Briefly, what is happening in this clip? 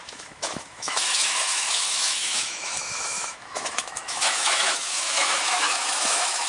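Garden hose spray nozzle spraying water to rinse out an air-conditioner condensing unit, with no coil cleaner used.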